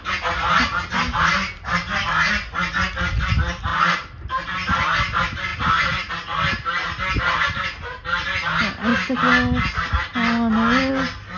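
A flock of domestic geese honking continuously in rapid, overlapping calls. A lower, wavering call joins in from about eight and a half seconds in.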